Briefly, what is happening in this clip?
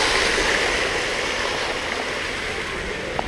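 Steady rush of water falling from a splash-pool fountain column into shallow water, slowly fading.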